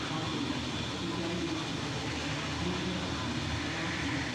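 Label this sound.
toilet flush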